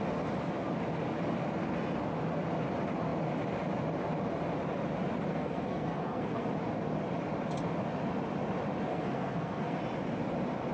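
Steady road and tyre noise of a vehicle travelling at speed on an expressway, heard from inside the vehicle, with one brief high click about seven seconds in.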